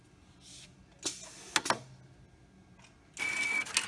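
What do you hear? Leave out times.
Programmable pattern sewing machine stitching a label onto a cut fabric part.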